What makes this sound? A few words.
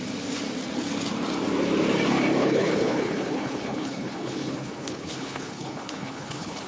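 motor vehicle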